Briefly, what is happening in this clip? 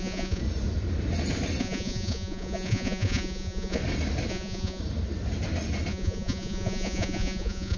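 Freight cars of a passing manifest train (boxcars, covered hoppers and tank cars) rolling by: a steady rumble of steel wheels on rail with regular clacks as the trucks cross rail joints.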